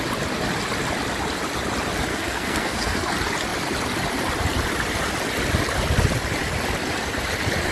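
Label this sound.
stream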